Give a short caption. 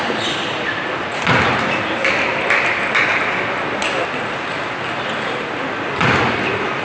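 Table tennis rally sounds: the plastic ball clicking sharply off bats and table at irregular intervals, over the steady murmur of an indoor hall.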